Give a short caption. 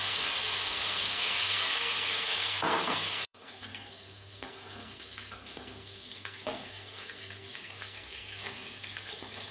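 Marinated chicken kabab pieces deep-frying in hot oil in a metal kadai.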